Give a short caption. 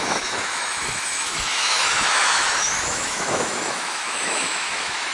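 Freight train of intermodal wagons carrying semi-trailers passing close on a curve: a loud rush of wheels on rail with high, wavering wheel squeal and a few knocks.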